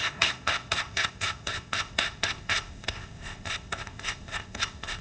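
Threaded metal end plug being unscrewed from an FX Wildcat Mk2 air rifle's barrel shroud: a run of faint, quick metal clicks, about four a second, that grow softer about three seconds in.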